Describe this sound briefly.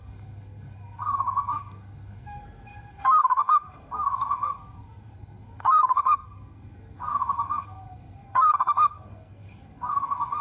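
Zebra dove (perkutut) singing.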